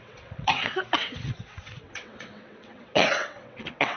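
A person coughing: two short coughs about a second in, then a louder cough near the end.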